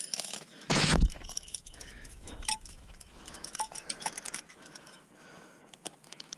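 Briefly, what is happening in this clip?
Ice-climbing hardware clinking and jangling: carabiners, quickdraws and ice screws knocking together on the climber's harness.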